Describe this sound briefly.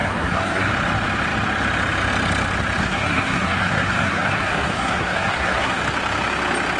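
Diesel tractor and backhoe engines running.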